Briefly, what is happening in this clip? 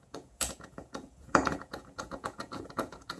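Small screwdriver driving tiny screws into the plastic power-supply housing of an LED floodlight, with irregular light clicks and scrapes of the driver tip and handled parts.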